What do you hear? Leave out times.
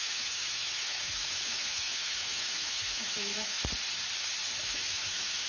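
Chopped shallots sizzling as they fry in hot oil in a steel kadai, a steady hiss.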